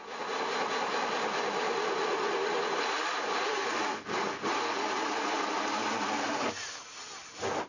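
Cordless drill spinning a 2 1/8-inch hole saw as it cuts through a wall panel: a steady, loud whir with a brief break about four seconds in. Near the end it drops lower, then comes a few short bursts before it stops.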